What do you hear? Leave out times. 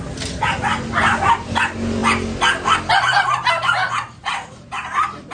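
Dogs barking and yipping in a rapid run of short, sharp barks.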